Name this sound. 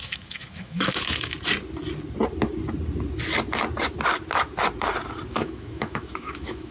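slime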